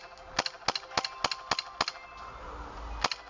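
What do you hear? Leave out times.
Airsoft gunfire.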